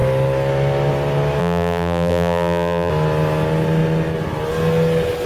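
Speedboat engine running under way at a steady speed, its pitch dipping briefly about two seconds in and again about four and a half seconds in.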